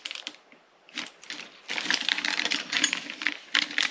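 Clear plastic kit-parts bags crinkling and rustling as they are handled, with rapid clicks from the small plastic parts inside. It comes in two spells: a short one at the start and a longer one from about two seconds in, with a quieter stretch between.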